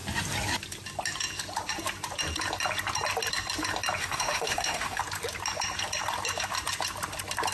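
Eggs being beaten with chopsticks in a white ceramic bowl: a fast, continuous clatter of the chopsticks against the bowl that stops shortly before the end.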